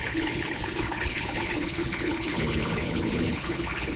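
Decorative red hand-pump barrel fountain running, water splashing steadily into the barrel.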